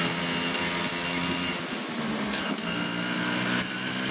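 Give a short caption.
Motor scooter engine running as it rides, its pitch rising and falling with the throttle.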